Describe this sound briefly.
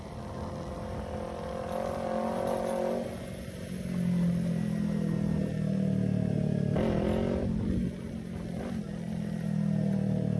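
Yamaha YZF-R25's 249 cc parallel-twin engine running through an aftermarket Tiger exhaust, its pitch climbing under acceleration and dropping back again and again as the bike is ridden and the throttle is opened and closed.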